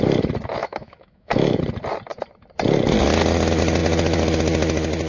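STIHL 019T two-stroke top-handle chainsaw revved in two short blasts that fall away, then held at steady high revs for about two and a half seconds.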